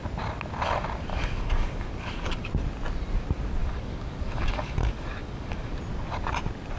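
Footsteps on a stony dirt trail: irregular crunches and clicks of boots on loose rock and gravel.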